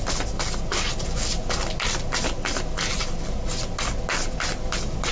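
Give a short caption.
A deck of tarot cards being shuffled in the hands.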